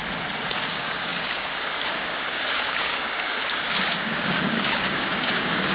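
Muddy rainwater runoff rushing over grass in a steady, churning flow, growing slightly louder toward the end.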